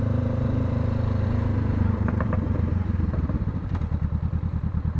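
Honda CBR500R's parallel-twin engine running at steady revs, then dropping to low revs with an even pulsing note about three seconds in. A few light clicks come just before the drop.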